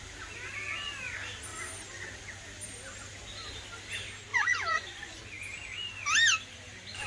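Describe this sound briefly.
Several aviary birds calling over one another: short arching whistles and chirps throughout.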